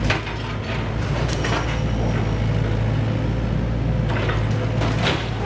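SANY mini excavator's diesel engine running steadily under load while it works, with several sharp knocks and clatters from the machine and demolition debris.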